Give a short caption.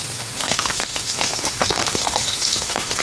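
Burger patty sizzling in hot fat in a cast iron skillet, a steady hiss broken by many small irregular pops and crackles.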